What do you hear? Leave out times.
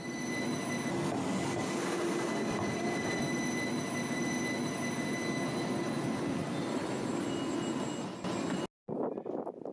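Rhaetian Railway passenger train on the Bernina line approaching and passing close by.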